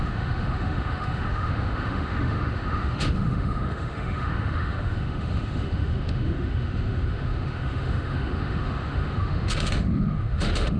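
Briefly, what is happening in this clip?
Wind and road rumble on the microphone of a moving bicycle.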